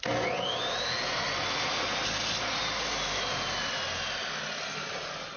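Abrasive chop saw with a metal-cutting blade switched on: the motor starts suddenly and its whine rises in pitch as the blade spins up. It then runs steadily, and the pitch sinks slowly near the end.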